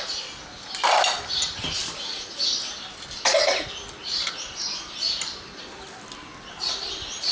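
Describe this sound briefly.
Spoons and an aluminium pot clinking against plates during a meal.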